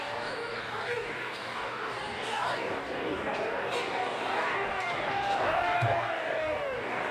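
Indoor basketball game sound: a ball bouncing on a hardwood court, sneakers squeaking in short curving squeals, and background crowd chatter, with one low thump late on.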